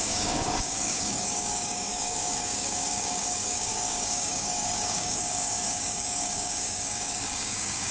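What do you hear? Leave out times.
A CNC roll grinding machine's wheel is grinding a rotating grooved TC roll. It makes a steady high grinding hiss with a fainter steady tone underneath.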